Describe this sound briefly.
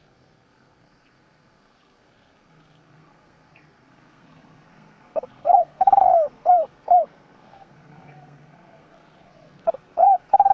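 Spotted dove cooing.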